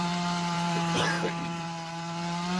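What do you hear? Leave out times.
Chainsaw running at high revs while cutting into a tree, a steady high drone.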